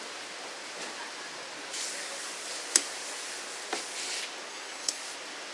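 Kitchen knife knocking on a cutting board while a large yellowtail amberjack is cut up. There are three sharp knocks about a second apart, the loudest about two and a half seconds in, and a brief hissing slice just before and around them. All of it sits over a steady background hiss.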